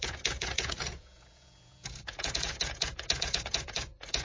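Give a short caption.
Typewriter keys struck in fast runs of clacks.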